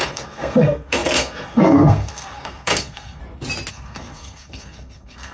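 Steel bolts clinking as they are dropped one by one into a magnetic parts tray: a few separate sharp metallic clinks spread over several seconds.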